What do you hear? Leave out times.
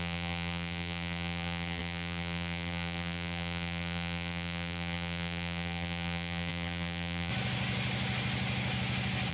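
Large band sawmill running steadily, its blade sawing through a log of old coconut wood, with a steady low hum from the drive.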